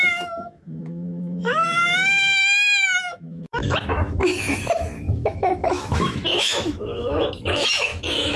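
A domestic cat growling low, then giving two long drawn-out yowls, the second rising and then falling: a threat yowl at another cat. After that comes a stretch of dense, uneven mixed sounds.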